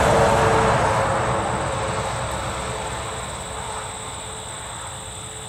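Rumble of a passing vehicle, loudest at the start and fading steadily away over the next few seconds.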